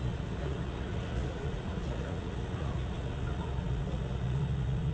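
Rubber-tyred Bukit Panjang LRT car running along its elevated guideway, heard from inside the cabin: steady rolling and running noise, joined about three seconds in by a low steady hum.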